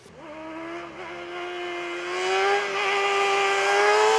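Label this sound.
go-kart engine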